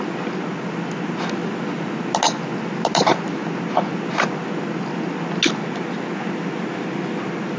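Clicking on a computer: about eight short, sharp clicks, some in quick pairs, between about two and five and a half seconds in, over a faint steady hiss.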